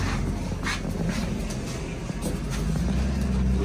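A glass storm door and a front entry door being opened, with a few faint latch clicks and footsteps over a low rumble, and sharper knocks near the end.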